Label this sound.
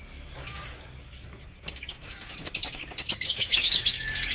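lovebird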